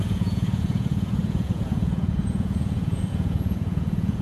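Steady low rumble of city street traffic, with no single sound standing out.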